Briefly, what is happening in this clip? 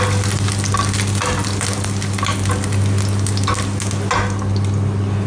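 Chorizo slices frying and crackling in their own rendered fat in a nonstick fry pan, with a silicone spatula scraping and clicking against the pan as the slices are lifted out.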